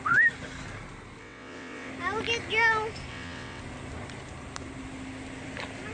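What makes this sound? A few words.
whistle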